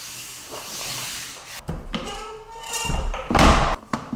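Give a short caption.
Lever-action vinyl plank cutter shearing a luxury vinyl plank. A soft scraping as the plank is slid in, a squeaky creak as the handle comes down.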